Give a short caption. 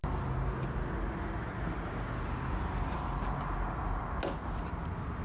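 Plastic engine airbox lid and intake tube being pressed back into place by hand, with three sharp plastic clicks as it seats.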